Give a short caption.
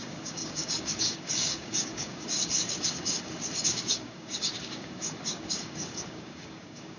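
Paintbrush working acrylic paint on a birch wood panel.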